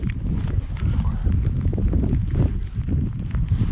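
Wind rumbling on a GoPro microphone in the rain, with irregular sharp clicks and taps as a carp angler's spinning reel is wound in.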